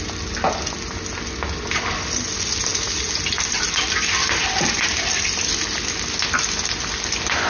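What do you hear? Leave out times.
Masala-coated taro root (colocasia) pieces deep-frying in hot oil in a kadai.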